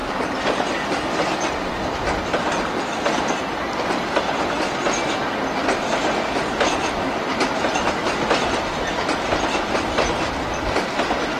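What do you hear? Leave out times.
Class 58 diesel-electric locomotive, with its Ruston-Paxman V12 diesel engine, hauling a long train of HAA coal hopper wagons past.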